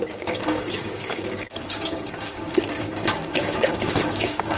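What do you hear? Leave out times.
Thin stream of water running from a kitchen mixer tap into a stainless steel sink. Irregular small splashes and clicks come through it as a cat drinks from and paws at the stream.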